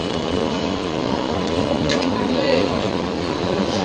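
Indistinct background voices over a steady rumbling hum.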